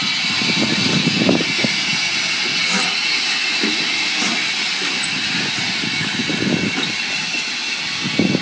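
Steam locomotive, a 2-10-0 Decapod, moving slowly: a steady hiss with irregular low thumps and knocks.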